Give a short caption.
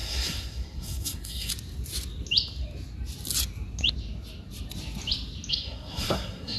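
Onions being cut with a blade, a run of short crisp cuts.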